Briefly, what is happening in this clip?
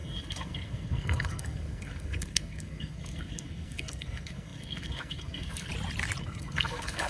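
Shallow muddy water trickling and splashing as someone wades through it, with scattered small splashes throughout.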